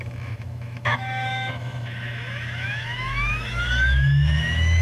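Iomega Jaz drive spinning up its cartridge disk just after power-on: a click about a second in, then a faint whine that climbs steadily in pitch, with a low motor hum building beneath it.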